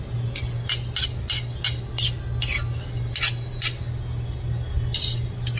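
Metal fork clinking and scraping against a stainless serving spoon while pushing a thick dressing off it into a bowl: a quick run of about a dozen sharp clicks from about half a second in, then a few more near the end.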